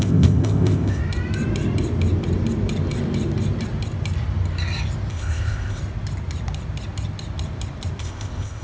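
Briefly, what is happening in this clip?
Metal spoon clicking quickly and regularly against a small bowl while egg and flour are stirred into batter, with a steady low hum underneath.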